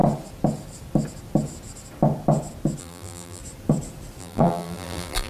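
Marker pen writing on a whiteboard: about ten short, separate strokes and taps, with faint high squeaks from the marker tip between them.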